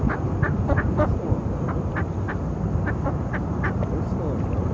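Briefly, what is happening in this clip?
Mallard ducks calling.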